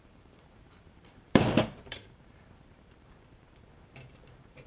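Light metal clicks of a hand tool working on the metal plate and screws of a Kaba Simplex 1000 pushbutton lock being taken apart. A sharp metallic clatter comes about one and a half seconds in, with a smaller one half a second later.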